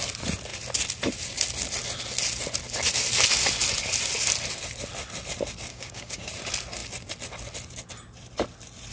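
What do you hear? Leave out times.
West Highland White Terrier puppy digging and scratching with its paws in loose gravel and dry twigs: irregular scraping, rustling and clicking of pebbles.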